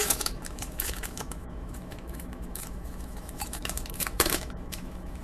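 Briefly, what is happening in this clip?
An Upper Deck hockey card pack wrapper being torn open and crinkled.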